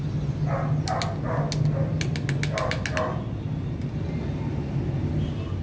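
A dog barking in short bursts: about four quick barks starting half a second in and two or three more around two and a half seconds in, over a steady low hum. A fast run of sharp clicks falls between the two groups.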